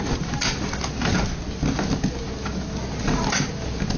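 Handling of plastic wire connectors and cables on an LED TV's main board as they are worked loose: a handful of light clicks and rattles, the sharpest about half a second in.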